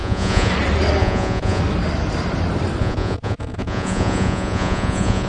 Big hall ambience - some voices, coughing, and keys opening a door